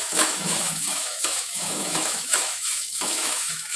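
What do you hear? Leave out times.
A spatula stirring and scraping semolina around a stainless steel kadhai in repeated strokes, over a light sizzle of the semolina roasting in ghee. The semolina is turning light brown and the ghee is starting to separate from it.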